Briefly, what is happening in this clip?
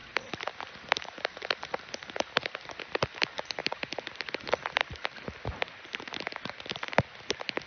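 Footsteps through straw mulch and grass.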